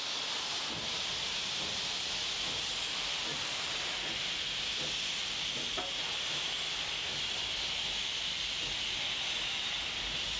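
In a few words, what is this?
steam locomotive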